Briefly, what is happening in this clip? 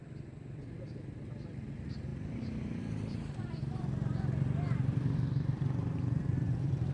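A motor vehicle engine passing by.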